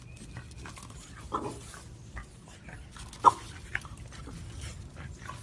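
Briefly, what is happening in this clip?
A French bulldog and a piglet nosing each other: faint snuffling with a few short high squeaks.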